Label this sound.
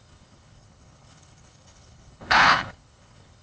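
impala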